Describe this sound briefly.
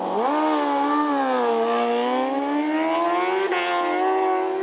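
A pair of drag-racing motorcycles launching off the line and accelerating hard down the strip. The engine note rises sharply, climbs through the run with short breaks, and fades as the bikes pull away.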